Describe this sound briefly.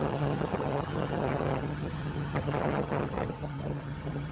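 ATV engine running steadily while riding a dirt trail, with irregular bursts of noise over its note.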